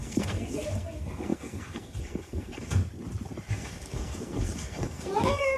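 Irregular thumps and rustling from a handheld phone camera being moved and brushed against things close to its microphone, with a faint voice about half a second in. Near the end comes a loud, high-pitched vocal sound that rises and falls.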